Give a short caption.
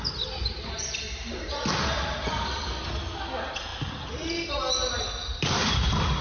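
A volleyball being struck by players' arms and hands and bouncing on a wooden gym floor, sharp thuds at irregular moments, echoing around a large hall. Players shout and call out between the hits.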